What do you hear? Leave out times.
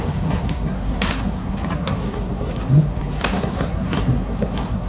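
Scattered clicks, taps and light crackles of a knife and cutlery working a whole crispy roast suckling pig (lechon) as it is eaten, over a steady low hum.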